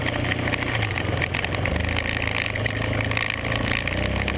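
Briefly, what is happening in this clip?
Vehicle engine running under way on a gravel dirt road.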